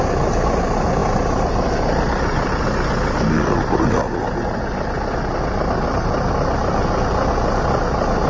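Scania R580's V8 diesel engine idling steadily.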